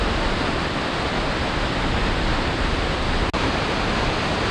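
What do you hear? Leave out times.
Steady roar of Snoqualmie Falls, a large waterfall.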